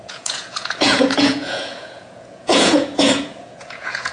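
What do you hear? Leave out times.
Close handling sounds at a table while lemon water is made: a run of small clicks and taps.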